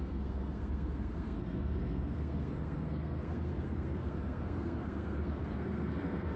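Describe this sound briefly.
BNSF diesel locomotive approaching at low speed, its diesel engine running steadily and growing gradually louder as it nears.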